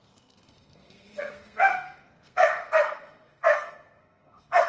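Border collie barking, about seven short, sharp barks starting about one and a half seconds in, the first one softer.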